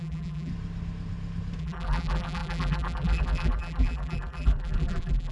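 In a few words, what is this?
car engine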